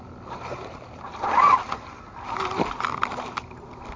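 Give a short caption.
Creek water rushing and splashing over rocks close by, with an RC crawler's electric motor and gears whining in bursts as it crawls along the bank.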